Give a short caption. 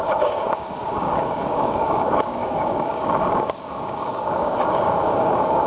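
Steady road traffic noise: vehicles passing on a dual carriageway, tyres and engines.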